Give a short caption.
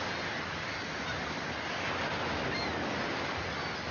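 Steady wash of waves and water with some wind, with a few faint short chirps on top.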